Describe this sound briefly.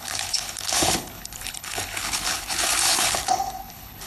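Plastic bags and cardboard packaging crinkling and rustling in irregular bursts as a blender is unpacked from its box, with two sharp knocks.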